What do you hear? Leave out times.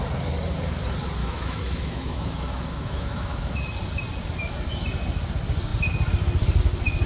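Outdoor ambience.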